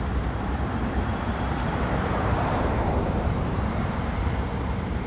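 Steady rushing outdoor background noise with a low rumble, swelling about halfway through and easing off again.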